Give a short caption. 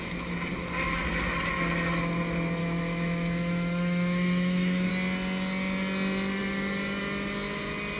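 Chumpcar race car's engine heard from inside the stripped cockpit at racing speed, with road and wind noise.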